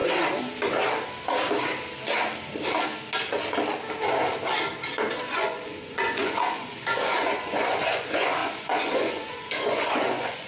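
A flat metal spatula stirring and scraping raw polao rice and grated carrot as they fry in oil in a metal pot. The scraping comes in repeated strokes, roughly one or two a second, with sharp clicks of metal striking the pot.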